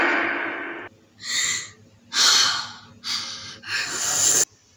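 A loud rushing noise fades out over the first second. Then come four sharp, heavy breaths or gasps about a second apart, the last cut off abruptly.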